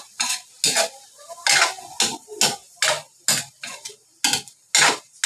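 Metal spatula scraping and knocking against an aluminium wok as pieces of meat are stir-fried, in quick strokes about three a second.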